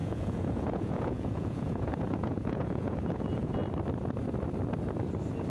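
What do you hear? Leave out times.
Wind buffeting the microphone over the steady rumble of a vehicle moving along the road.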